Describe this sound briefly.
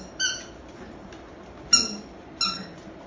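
Puppy biting a squeaky toy ball, setting off about a dozen short, high-pitched squeaks, most of them in quick pairs.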